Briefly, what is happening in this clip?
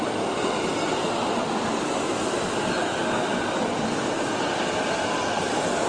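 Electric commuter train pulling into the platform.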